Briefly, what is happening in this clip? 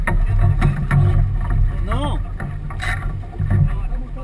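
Wind and water noise on a sailboat under way: a steady low rumble, broken by scattered knocks and clicks as the crew moves about the deck and handles gear.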